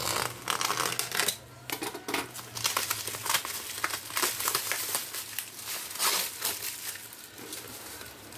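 Plastic mailer bag and clear plastic wrap crinkling and tearing as a utility knife slices through them, in a run of irregular short crackles and scrapes.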